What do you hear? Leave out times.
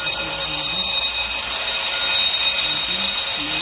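Fire alarm sounders going off continuously with steady high-pitched tones, set off by testing a ceiling smoke detector with aerosol test smoke.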